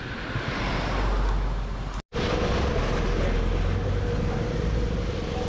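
Vehicle rumble in a Shimla traffic jam, engine and road noise heard from a car. One short car-horn toot comes about five and a half seconds in. The sound drops out for an instant a little before two and a half seconds in.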